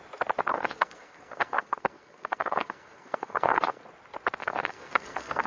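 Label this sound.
recumbent trike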